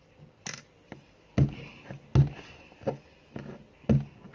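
Play dough being smashed flat on a tabletop by hand: a run of about seven uneven thumps and knocks, the two loudest near the middle.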